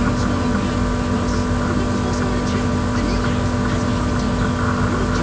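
Steady electrical hum with several fixed tones and a faint hiss underneath, a microphone's background noise, with faint, indistinct speech.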